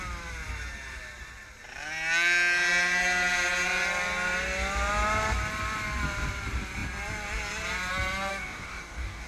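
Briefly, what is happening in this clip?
Minimoto (pocket bike) engine heard from onboard, revving up and down lap after lap: its pitch climbs in long sweeps under acceleration and drops sharply several times as the throttle is closed for corners. A low wind rumble on the microphone runs underneath.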